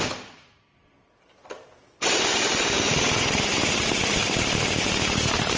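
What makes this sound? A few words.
impact wrench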